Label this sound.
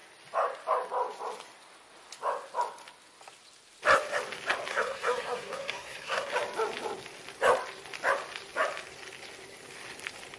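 dog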